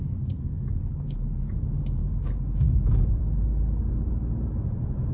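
Alfa Romeo Junior Hybrid with its 1.2 mild-hybrid engine, driving along, heard from inside the car: a steady low rumble of engine and tyres, with a few light clicks and a short, louder thump about three seconds in.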